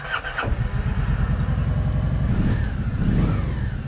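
Kawasaki Vulcan 1700 Vaquero's 1700cc V-twin cranking on the electric starter and catching under a second in, then running with a pulsing beat. The revs rise and fall once about three seconds in.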